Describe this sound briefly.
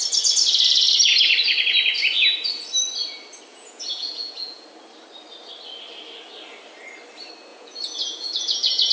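Birds chirping.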